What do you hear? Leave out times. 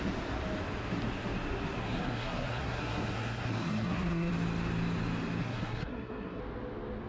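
Electric commuter train (CPTM multiple unit) rolling past on the track.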